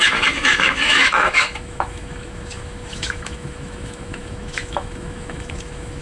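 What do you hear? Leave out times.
A metal spoon scraping and knocking ground spice paste out of a small blackened pan into a wok.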